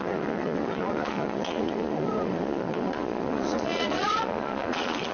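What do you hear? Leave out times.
Aircraft engines droning loudly and steadily, heard from inside the cabin.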